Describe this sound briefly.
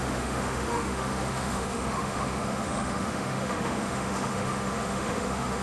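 Small crawler bulldozer's diesel engine running steadily while it pushes gravel.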